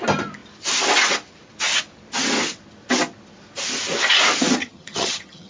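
Spray can hissing in about eight separate bursts of varying length, the longest about a second long a little past the middle.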